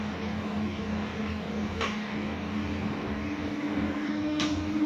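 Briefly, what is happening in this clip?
Interior running noise of a moving electric commuter train car: a steady hum.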